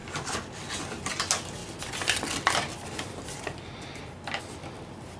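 Rustling and crinkling of a small gift's packaging handled and opened by hand, in short scattered strokes.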